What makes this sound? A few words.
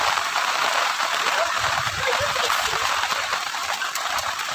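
rain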